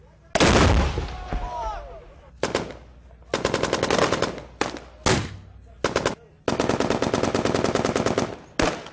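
A loud blast about half a second in, followed by bursts of automatic gunfire: several short bursts, then a long, even burst of about two seconds near the end.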